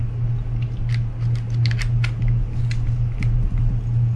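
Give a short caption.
Small metal tool clicking and scraping against the gears inside an opened Penn Spinfisher 750SSM spinning reel, in scattered sharp clicks over a steady low hum. The tool is working at a jammed crosswind gear mechanism, whose bottom gear is probably damaged.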